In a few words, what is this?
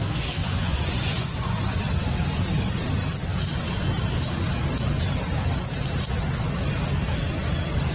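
bird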